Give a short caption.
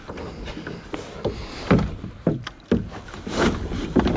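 Boarding and setting off in a plastic sit-on-top kayak: repeated knocks and bumps against the hollow hull and paddle splashes in the water, with wind buffeting the microphone.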